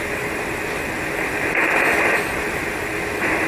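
Steady hiss of 75-metre band noise from an Icom IC-706MKIIG transceiver's speaker, receiving on single sideband between transmissions. It swells louder twice, briefly about two seconds in and again near the end.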